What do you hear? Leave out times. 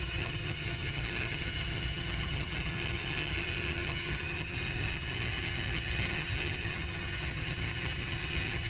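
Ultralight airplane's engine and propeller running steadily in flight.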